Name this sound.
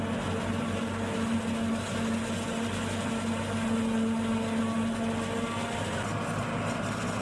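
drone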